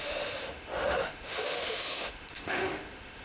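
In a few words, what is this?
breathing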